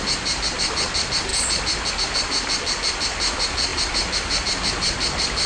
Route de Tavernes, Barjols, Frankreich - summer (lunchtime) at the creek
at the creek: cicadas, aeroplane removed, cars removed, now and then some birds.